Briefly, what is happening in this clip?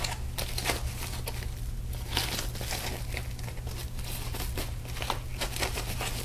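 Crinkling and rustling of the gaming mouse's white plastic wrap as it is handled and pulled off, with irregular crackles and small sharp ticks, over a steady low hum.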